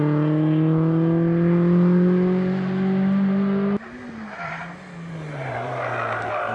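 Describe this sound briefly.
Hill-climb race cars, production hatchbacks such as a Renault Clio and a Peugeot 206, accelerating hard out of a hairpin one after another. Each engine note climbs through the revs and drops back at every upshift. Between cars there are stretches of tyre squeal as the next car brakes and turns in.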